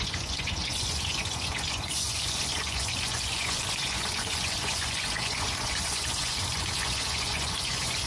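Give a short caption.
Sliced potatoes sizzling as they fry in hot oil in a wok, with more slices dropped in by hand.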